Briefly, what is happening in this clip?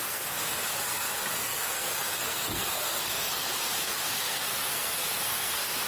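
Water falling steadily in a curtain from a pool fountain's square canopy and from arcing jets, splashing into the basin as an even rush.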